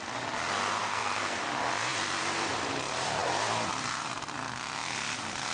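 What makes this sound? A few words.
motorcycle engine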